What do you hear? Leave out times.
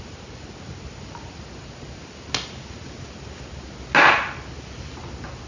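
Sparse clicks of a nail polish bottle and its brush cap being handled.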